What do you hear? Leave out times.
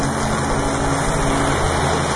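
Steady rushing noise over low held droning tones.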